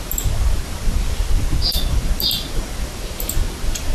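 A few faint computer mouse clicks, short and spaced irregularly, over a low steady room hum.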